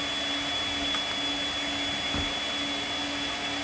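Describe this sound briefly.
Duct cleaning vacuum unit switched on.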